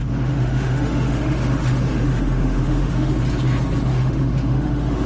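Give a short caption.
Prime Tech PT175 forestry mulcher working under load: its diesel engine drones steadily while the FAE drum head grinds through a brush pile of pine limbs.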